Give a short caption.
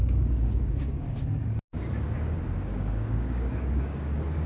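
Low, steady engine and road rumble heard from inside a moving minibus cabin, with a few faint rattles.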